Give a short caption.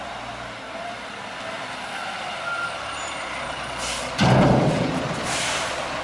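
Peterbilt 320 green-waste truck with a Maxon front-loader body pulls up and stops.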